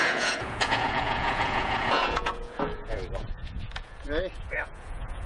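Long-handled flat scraper rasping across a steel plate, stopping about half a second in. After it come a few knocks and brief vocal sounds.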